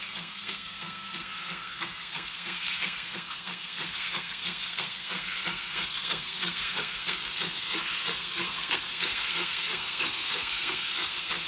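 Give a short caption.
Baldwin 2-6-2 steam locomotive No. 12 working a train.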